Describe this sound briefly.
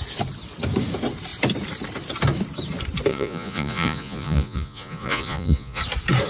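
Irregular clinks, knocks and scrapes of metal engine parts handled by gloved hands: a new exhaust manifold gasket being fitted over the studs and the turbocharger being worked into place, with a few sharper knocks along the way.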